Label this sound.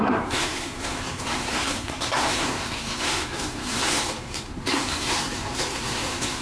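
packaging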